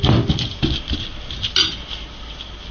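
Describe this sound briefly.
Metal spoon stirring a raw minced-meat, pepper and onion filling in a ceramic plate, with scraping and several sharp clinks of spoon on plate.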